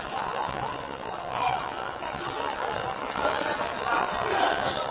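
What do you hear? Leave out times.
Basketball dribbled on a hardwood gym floor during live play, with players' and spectators' voices echoing in the large hall.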